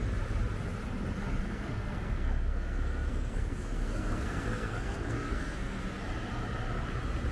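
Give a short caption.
Steady city street traffic: cars running past with a constant low rumble.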